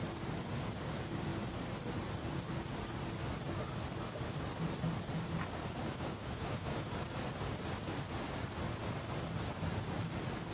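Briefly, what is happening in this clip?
Crickets chirping in a steady, fast-pulsing high trill.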